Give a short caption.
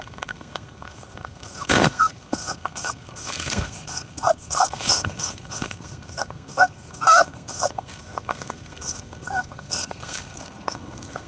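Rabbit noises.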